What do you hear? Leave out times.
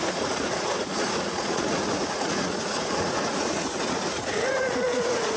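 Sled sliding fast down a snowy slope: a loud, steady rushing noise of the run over the snow.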